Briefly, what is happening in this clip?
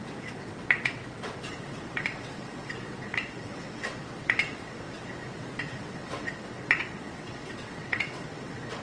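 A small carving blade honed by hand against a hand-held slip.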